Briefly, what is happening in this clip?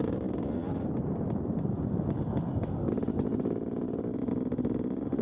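Enduro dirt bike engine, heard from on the bike, revving up and down continuously as it rides a rough forest trail.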